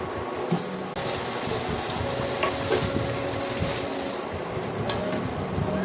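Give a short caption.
Mixed vegetables sizzling in a stainless-steel pot as a wooden spatula stirs them, with a few sharp knocks of the spatula on the pot.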